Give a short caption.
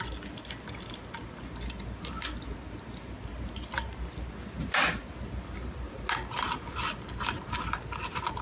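Disc-rotor bolts being fitted and driven in with a hand screwdriver on a Rohloff hub: scattered small metal clicks and scrapes.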